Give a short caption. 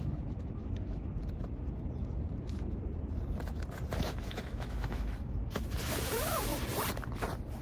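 Nylon camping-gear bags and stuff sacks rustling and scraping as they are handled and unpacked.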